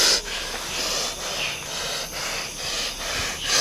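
A man in a trance breathing heavily through clenched lips, in rapid hissing breaths about three a second.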